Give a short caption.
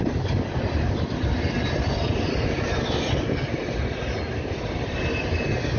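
CN double-stack intermodal freight train passing close by.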